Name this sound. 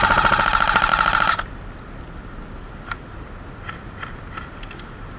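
airsoft gun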